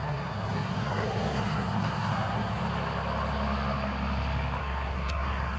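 A motor vehicle engine running close by: a steady low hum that grows louder over the first second, holds, then eases slightly near the end.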